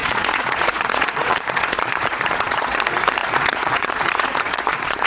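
Theatre audience applauding at the end of a play: dense, steady clapping from many hands.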